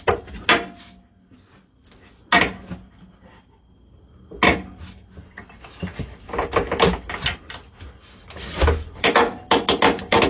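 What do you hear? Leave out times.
Irregular metal clinks and knocks of a wrench and hardware as the upper bolt and nut are worked off a 2004 Chevy Tahoe's rear shock absorber mount.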